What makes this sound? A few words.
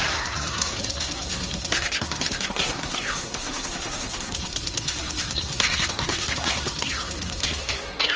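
gunfire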